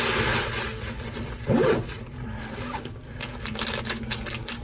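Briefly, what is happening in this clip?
Hands rummaging in and packing a backpack.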